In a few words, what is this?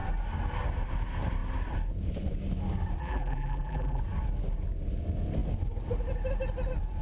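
car engine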